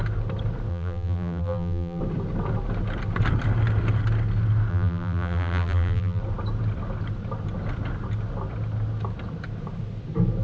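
Steady low outdoor rumble, swelling a little in the middle, with faint scattered clicks and taps over it.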